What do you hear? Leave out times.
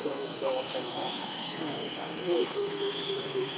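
Steady insect chorus.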